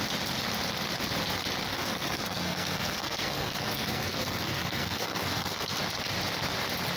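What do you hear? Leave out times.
Steady rain falling on garden plants and hard ground: a dense, even patter of drops.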